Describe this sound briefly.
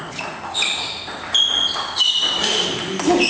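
Table tennis rally.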